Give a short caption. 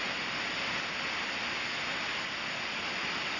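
Pumpkin seed cleaning and shelling machine line running: a steady, dense rushing noise of fans, motors and vibrating screens carrying seeds, with a faint high steady whine.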